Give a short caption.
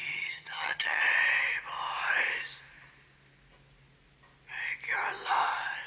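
A man whispering slowly in two drawn-out, breathy phrases.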